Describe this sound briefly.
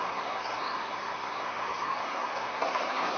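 Birds chirping over a steady outdoor hiss.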